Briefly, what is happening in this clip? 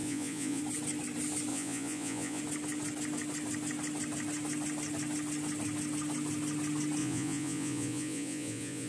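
Laminated N/Z-fold hand towel paper folding machine running.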